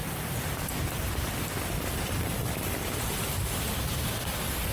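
Steady hiss of heavy rain and rushing floodwater, with irregular low buffeting on the microphone.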